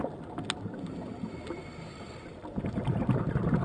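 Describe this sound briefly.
Scuba regulator breathing underwater.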